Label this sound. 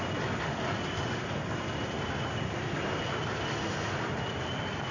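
freight train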